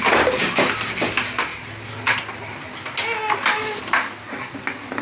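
Stiff clear plastic blister packaging of a kitchen faucet crackling and snapping as it is handled and worked open, in an irregular string of sharp clicks.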